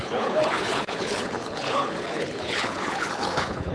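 Indistinct, low voices and background chatter, with no single clear sound standing out.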